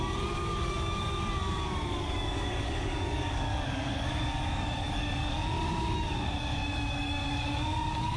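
Brushless motors and propellers of a CineLog35 FPV quad heard from its onboard camera: a steady high whine in several tones, its pitch wavering with the throttle and lifting briefly about eight seconds in, over a low rushing noise.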